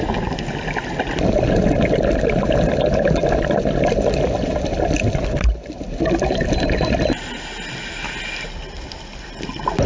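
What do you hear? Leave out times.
Muffled water noise and bubbling heard through an underwater camera during a scuba dive, cut into several short clips.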